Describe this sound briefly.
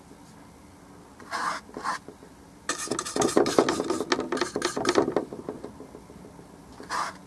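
Paintbrush strokes on canvas: short scratchy strokes, often in quick pairs.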